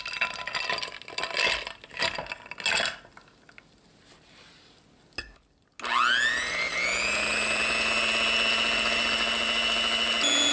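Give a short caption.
Electric hand mixer whipping heavy cream in a glass bowl.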